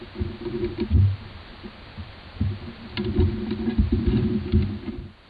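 A European badger right beside the trail camera, sniffing and rustling at the cloth on the swing: irregular muffled low thumps and rustle in two spells, stopping about five seconds in.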